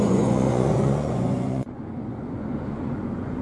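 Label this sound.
engine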